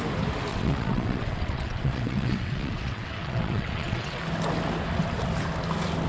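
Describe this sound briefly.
Wind on the microphone over open sea water.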